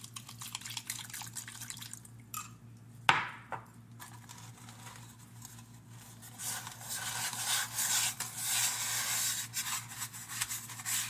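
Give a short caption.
Kitchen handling sounds while a ham is dressed with pineapple rings.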